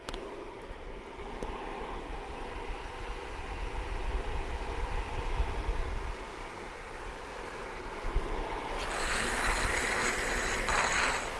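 Longboard wheels rolling fast on asphalt, with wind noise on the microphone. About nine seconds in, a hissing slide of urethane wheels on asphalt with a high whine runs for about two seconds, as the rider puts a gloved hand down to slide.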